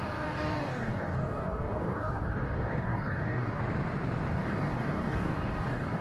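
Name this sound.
RC plane motor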